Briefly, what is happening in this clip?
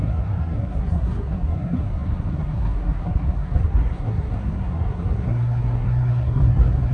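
Road noise inside a moving car's cabin: a steady low rumble of tyres and engine.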